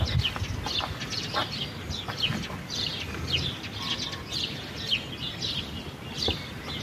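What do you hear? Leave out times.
Small birds chirping and twittering continuously, many short high chirps, with a few soft low thumps now and then.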